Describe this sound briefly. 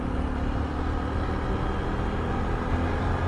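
Motorcycle engine running while riding.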